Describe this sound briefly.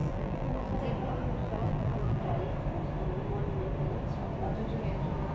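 Dubai Metro train running steadily, heard from inside the carriage as an even rumble, with faint voices of passengers in the background.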